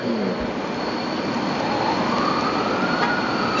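Outdoor background rush with a distant siren: a slow wail that rises about two seconds in and sinks slightly near the end. A thin, steady high tone runs underneath.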